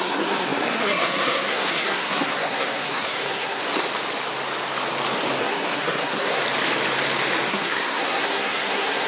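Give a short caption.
Sea surf surging and washing over flat rock ledges, a steady rush of foaming water.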